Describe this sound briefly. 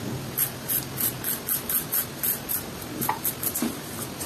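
Double-edge safety razor with a Ladas blade scraping through lathered stubble: a faint crackling rasp in runs of quick strokes with pauses between.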